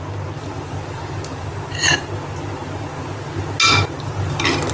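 Steel spoon scooping thick set yogurt from a clay bowl: a faint light clink about two seconds in and a short scrape near four seconds, over a low steady hum.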